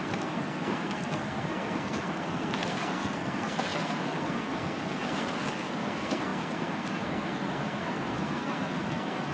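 Steady rush of flowing river water, with a few small splashes and ticks from legs wading through the current, the clearest about four seconds in.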